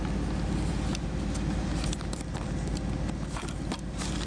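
Semi-truck's diesel engine idling steadily, heard inside the cab as a low hum, with a scatter of short clicks and knocks from the camera being handled and moved.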